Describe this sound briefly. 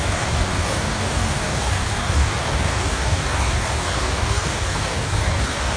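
Many fountain jets spraying and splashing back into a pool: a steady rushing hiss of falling water.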